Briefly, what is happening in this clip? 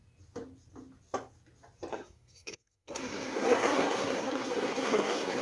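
A few light knocks and clicks as the workpiece is set and clamped.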